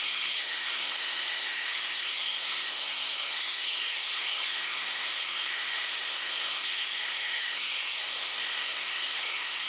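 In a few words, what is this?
sheep shears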